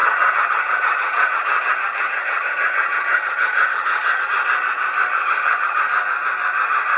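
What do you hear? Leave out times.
OO gauge model train running on its track, heard from a camera riding on a low wagon in the train: a steady rattle and rumble of small wheels on the rails.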